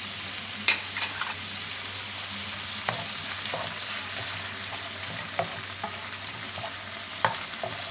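Shrimp, diced turkey breast and mushrooms sizzling in oil in a nonstick frying pan as they are stirred with a spatula that scrapes and knocks against the pan a few times, sharpest about a second in and again near the end. The filling is being cooked down until it dries and the shrimp cook through.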